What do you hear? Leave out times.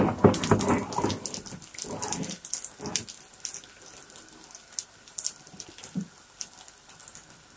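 Gram-flour roti batter frying in oil in a pan, crackling with small scattered pops.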